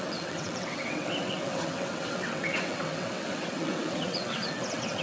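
Outdoor garden ambience: a steady background hush with small birds chirping now and then, short high calls scattered through.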